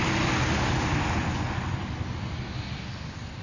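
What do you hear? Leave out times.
Cessna Citation X business jet's twin Rolls-Royce AE3007 turbofans.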